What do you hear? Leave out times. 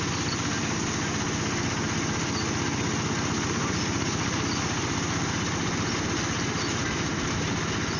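ZAAGA BN 120 AT mini rice combine harvester running steadily as it works through standing rice, its engine and machinery keeping an even, unbroken drone.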